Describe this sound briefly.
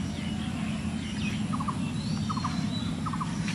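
Birds calling.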